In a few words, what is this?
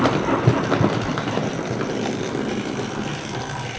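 model train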